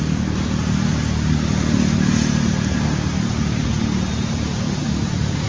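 An engine running steadily, a low hum over a faint hiss.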